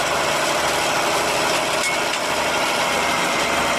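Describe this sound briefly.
Deutz-Fahr Agrotron 6165 tractor's diesel engine running steadily under load while pulling a reversible plough and furrow press through the soil.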